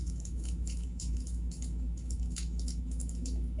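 Clear plastic tape crinkling and crackling in a string of small, irregular clicks as it is wrapped around the handles of two plastic spoons. A steady low hum runs underneath.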